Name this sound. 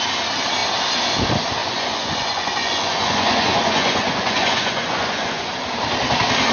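passing train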